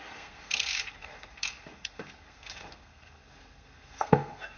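Hand wrenches working on the camshaft sprocket nut of a BMW M20 engine while the crankshaft is held with a second wrench, as the nut is loosened. There is a brief hiss about a second in and a few light metallic clicks, then two loud knocks near the end.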